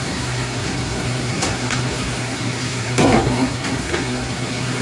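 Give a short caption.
Sliced onions sizzling in hot oil in a black frying pan, with a metal spatula scraping and knocking against the pan at irregular moments as they are stirred. A steady low hum runs underneath.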